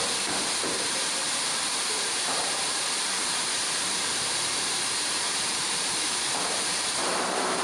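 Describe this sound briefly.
Manual counter-pressure beer bottle filler hissing steadily as beer and gas flow into two bottles.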